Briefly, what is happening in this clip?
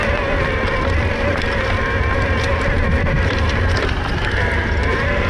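Electric mountain bike motor whining steadily under pedal assist while climbing, over a low rumble of tyres and trail with a few short knocks.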